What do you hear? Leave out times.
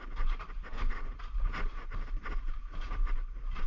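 Footsteps crunching over debris and climbing concrete stairs.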